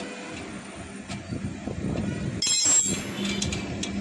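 Metal clinking from a spanner working the rear axle nut of a motorcycle, with a sharp cluster of clinks about three seconds in, over steady background noise. A steady low hum comes in just after the clinks.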